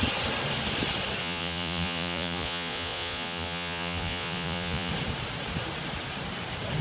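Steady rain falling during a night thunderstorm, an even hiss, with a sharp close knock right at the start and a smaller one near the end.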